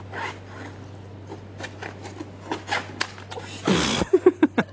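Breathy giggling in short bursts that breaks into a loud burst of laughter about three and a half seconds in, followed by a few quick laughs. The sound then cuts off suddenly with a short beep.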